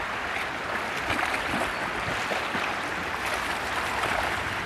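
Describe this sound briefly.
Shallow river water running and lapping, with splashing as a dog wades through it.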